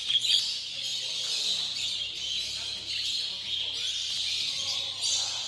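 A chorus of many caged birds chirping and chattering at once, with no single call standing out.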